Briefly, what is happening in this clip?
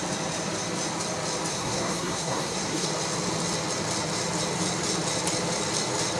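Fracino Roastilino hot-air coffee roaster running: a steady blower rush with a faint motor hum, as the coffee beans are blown around and tumble in the glass roasting chamber.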